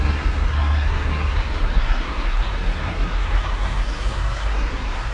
all the mornings of the ... - feb 13 2013 wed